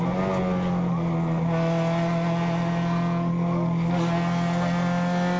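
Renault Clio 16v rally car's four-cylinder engine heard from inside the cockpit, running hard at high revs. The revs dip and climb back right at the start, then hold at a nearly steady high pitch.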